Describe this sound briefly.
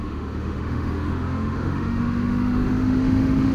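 Honda Varadero 1000 XL V-twin motorcycle engine accelerating out of a bend, its note rising and growing louder.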